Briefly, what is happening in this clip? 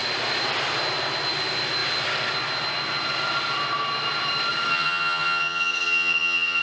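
Freight cars rolling past on a curve, their wheel flanges squealing in several steady, high, ringing tones over the continuous rumble of the wheels on the rails.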